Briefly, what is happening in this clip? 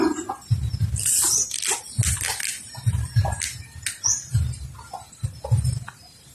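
Japanese Spitz puppies play-fighting on a tile floor.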